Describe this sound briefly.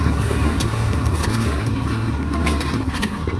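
Diesel tractor engine running steadily, with a few short clicks over it.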